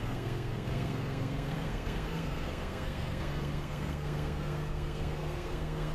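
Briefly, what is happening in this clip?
Coach engine heard from inside the cabin, running hard at highway speed with its drone climbing slightly in pitch.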